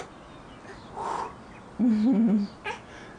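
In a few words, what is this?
laughter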